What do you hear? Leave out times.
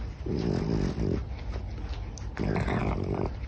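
French bulldog growling and grunting in two rough bouts as its cheeks are rubbed.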